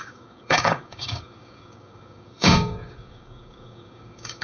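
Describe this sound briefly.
Raw eggs being cracked and their shells pulled apart over a frying pan: several sharp cracks of shell with crackly, tearing shell sounds between them.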